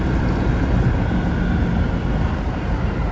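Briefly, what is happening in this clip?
Car engine and road noise heard from inside a Mercedes-Benz cabin while driving slowly.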